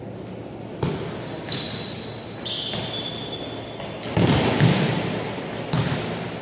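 A futsal ball being kicked and bouncing on a wooden sports-hall floor: a series of sharp knocks, the loudest cluster about four seconds in, each ringing on in the hall, with brief high squeaks of shoes on the floor in between.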